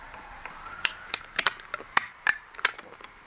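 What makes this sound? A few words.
fuse holder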